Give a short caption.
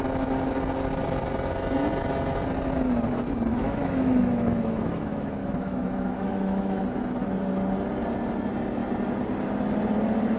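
BMW E30 325is SpecE30 race car's straight-six engine running hard under racing load.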